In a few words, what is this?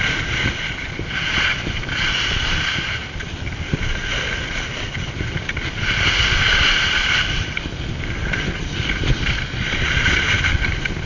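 skis on snow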